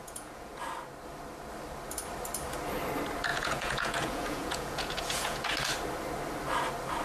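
Typing on a computer keyboard: two quick runs of keystrokes, the first a little before halfway through and the second about two-thirds in, with a few scattered single clicks.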